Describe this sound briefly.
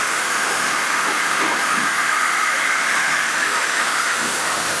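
Ol49 steam locomotive blowing off steam at its cylinders in a loud, steady hiss.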